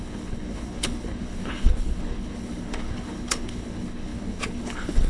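Test leads and alligator clips being handled on a workbench: scattered sharp clicks and clacks, with two low thumps, about two seconds in and near the end, over a steady low electrical hum.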